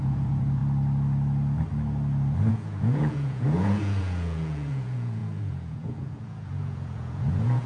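2023 BMW M4 Competition's 3.0-litre twin-turbo inline-six through the stock exhaust with its valves open, running steadily, then revved in short blips: three in quick succession about three seconds in and two more near the end, each rising and falling in pitch.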